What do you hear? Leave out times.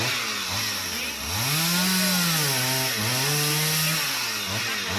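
Stihl two-stroke chainsaw carving into a wooden stump.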